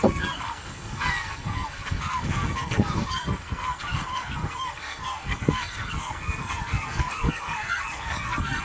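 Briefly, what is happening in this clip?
A large flock of seabirds calling all at once, a dense chorus of short, arching cries overlapping without a break. Wind buffets the microphone in low, irregular thumps.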